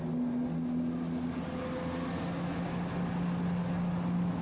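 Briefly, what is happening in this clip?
A train's diesel engine opening up.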